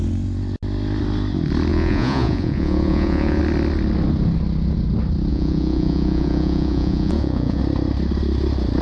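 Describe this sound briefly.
Honda CRF450X single-cylinder four-stroke dirt bike engine running under load, its revs rising and falling constantly, with clattering and scraping.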